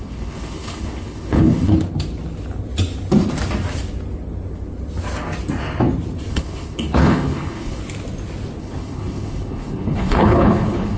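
Wooden doors and cupboard doors being opened and shut: a run of about eight knocks and bangs, the loudest a pair of bangs about two-thirds of the way through.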